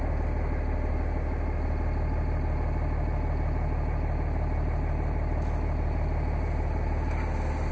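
A 2006 Dodge Ram 3500's 24-valve Cummins turbo diesel inline-six idling, heard from inside the cab as a steady low drone.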